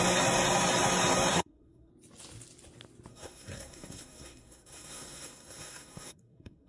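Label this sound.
stand mixer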